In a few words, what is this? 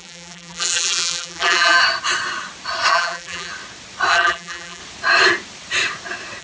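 breathing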